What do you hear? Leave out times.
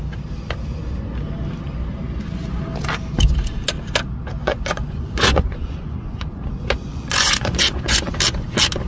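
Hand socket ratchet clicking as bolts are run in to secure a blower motor.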